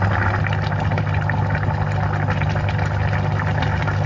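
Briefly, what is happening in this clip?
A saucepan of curry bubbling on a hob.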